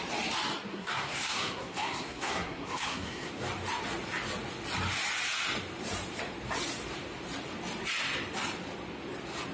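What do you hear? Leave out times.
Putty knife scraping wall putty across a cement wall in repeated strokes, an irregular run of short scrapes with a few longer drawn-out ones.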